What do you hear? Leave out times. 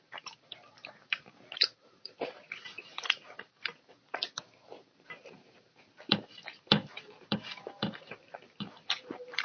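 Close-miked chewing of rice and fish curry eaten by hand, with many quick wet clicks and smacks at an irregular pace, and the soft squish of fingers working rice and gravy on a steel plate.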